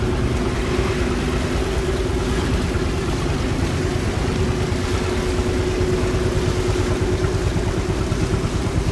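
Diesel engine of a wooden fishing boat running steadily at idle, a constant low hum over a rapid low pulsing.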